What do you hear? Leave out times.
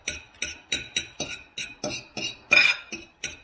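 Knife and fork clinking and scraping on a plate while cutting up and eating a meal.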